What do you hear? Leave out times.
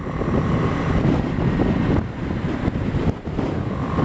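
BMW G 310 GS single-cylinder engine running at moderate revs while riding, with wind rushing over the microphone. The engine is new and being run in, kept below about 5,000 to 6,000 revs.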